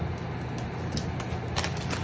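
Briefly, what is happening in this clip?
Water heating in a frying pan with a block of instant noodles, ticking and crackling irregularly as it starts to bubble, over the electric cooktop's steady low hum.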